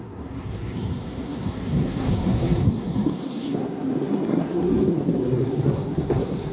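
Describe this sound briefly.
Keihan 6000 series electric train pulling out.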